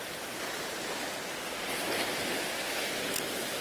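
Ocean surf washing steadily on the beach, with one sharp click about three and a half seconds in.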